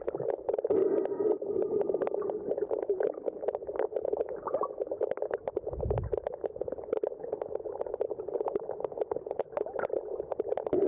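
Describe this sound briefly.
Underwater sound picked up by the camera: a steady crackle of many small clicks.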